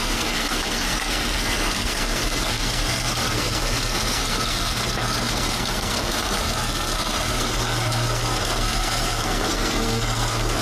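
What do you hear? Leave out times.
A small motor running steadily, a constant low hum under an even hiss, cutting in suddenly.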